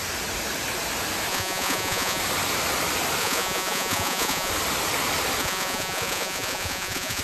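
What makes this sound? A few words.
waterfall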